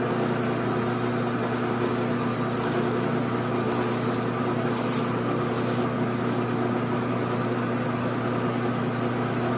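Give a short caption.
Grizzly G9972Z bench lathe running at a steady speed, a constant motor and gear hum with a few fixed tones, as it turns a tapered point on brass hex stock.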